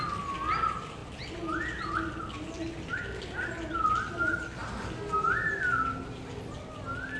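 Bird calls imitated by a choir: overlapping whistled calls sliding up and down in pitch, with lower hooting tones beneath. A held low note comes in near the end.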